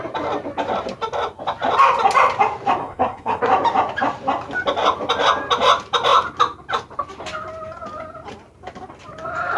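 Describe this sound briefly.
Kandahari chukar partridge (a male) calling.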